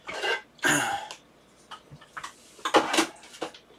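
Handling sounds: a series of short rustles, clicks and knocks as items are picked up and moved about, the loudest about two and a half seconds in.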